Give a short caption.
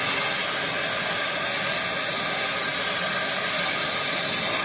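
Power sprayer's cleaning wand spraying a steady hissing jet of water into an open engine valley, washing out caked oil grime.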